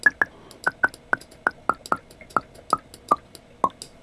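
A cork bottle-pop sample played as a pitched instrument in the EXS24 sampler, struck about a dozen times in quick, uneven succession. The pitch of the pops steps down as the sample's root key is moved to bring the note to C.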